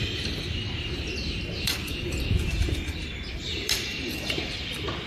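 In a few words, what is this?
hoof trimming tool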